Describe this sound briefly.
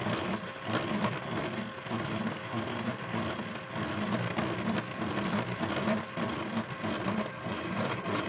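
Drill press with its bit cutting into metal.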